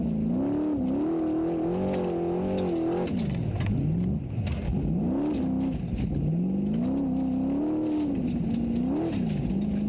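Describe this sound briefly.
Formula Offroad buggy's engine heard from inside the cockpit, revving up and down in repeated quick surges with a steadier drone between them.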